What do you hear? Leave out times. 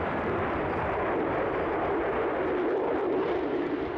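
F-16 fighter jet's engine during a display flight, a loud, continuous jet noise whose pitch rises and falls as the aircraft manoeuvres.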